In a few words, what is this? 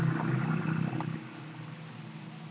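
computer mouse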